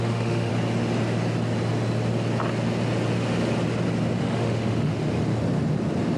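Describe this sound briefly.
Light aircraft's piston engine and propeller droning steadily in the cabin on final approach.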